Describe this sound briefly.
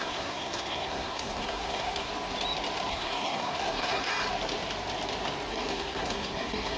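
LGB G-scale model train running along garden track, its wheels clicking rapidly over the rail joints over a steady rolling noise.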